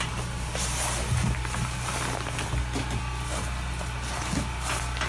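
Footsteps on wet wooden stairs, with scattered knocks and shuffles, over a steady low hum.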